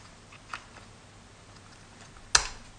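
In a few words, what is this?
plastic housing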